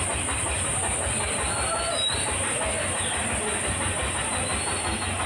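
Steady outdoor background noise: a constant high-pitched hiss over an uneven low rumble, with a few faint, brief tones in the distance.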